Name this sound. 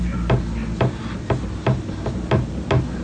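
tapping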